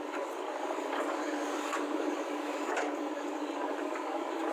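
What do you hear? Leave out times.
JCB 3DX backhoe loader's diesel engine running steadily as it works the digging arm, with occasional sharp knocks and clanks from the bucket and boom.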